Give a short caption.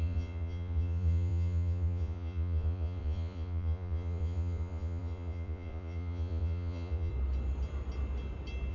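A train running past with a steady low rumble and faint, evenly repeating clicks.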